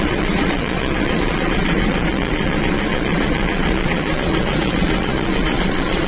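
An engine running steadily at idle, its sound even throughout.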